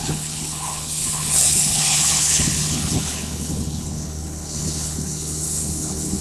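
Skis and snowboards scraping and sliding over packed snow: a hiss that swells and fades as riders pass close, loudest about one and a half seconds in, over a faint steady low hum.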